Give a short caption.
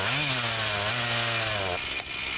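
Chainsaw running and cutting into a tree trunk to fell it, its engine pitch rising and falling with the load.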